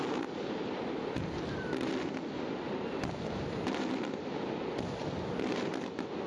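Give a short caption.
Aerial fireworks going off.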